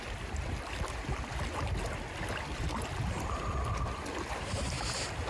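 Wind buffeting the microphone over the flow of a muddy river, with faint splashing and gurgling as a plastic bottle is held under the surface and fills with river water.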